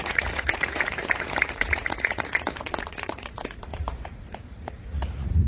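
Audience applause thinning out to scattered claps, then a brief low rumble of wind on the microphone near the end.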